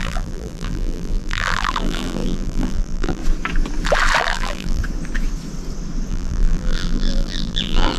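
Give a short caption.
Outdoor ambience at a reservoir bank.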